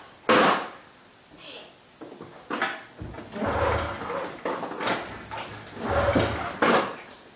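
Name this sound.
snowmobile engine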